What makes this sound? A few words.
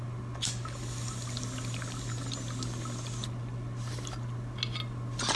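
bong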